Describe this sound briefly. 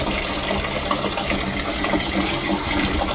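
Water pouring steadily from a sink hose into the empty plastic wash tub of a mini twin-tub portable washing machine as it fills.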